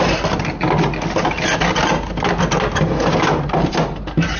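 Irregular clicks, knocks and rattles of an Epson XP-342 inkjet printer's plastic housing and inner parts as a side panel is worked loose and pulled off by hand.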